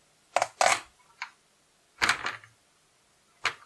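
A pumpkin being handled on a plastic cutting board: about five separate knocks and thuds, two of them close together about a second in, then one near the middle and one near the end.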